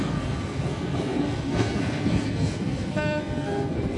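Diesel train sound: a steady low engine rumble, with a short two-tone horn blast about three seconds in.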